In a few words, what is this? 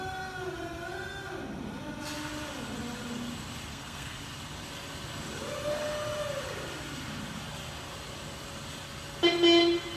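forklift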